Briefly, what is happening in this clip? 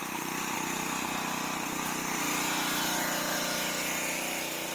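Gas-engine Craftsman pressure washer running steadily while its high-pressure water jet hisses onto a snowplow blade.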